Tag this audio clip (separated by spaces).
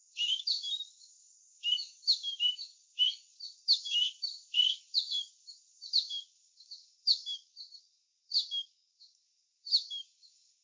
birdsong field-recording